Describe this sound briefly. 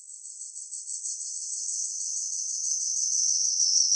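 A single pure sine test tone gliding steadily down in pitch, from about 12,300 Hz to about 4,800 Hz. It is a high-frequency hearing-test sweep: the listener stops at the point where the tone first becomes audible.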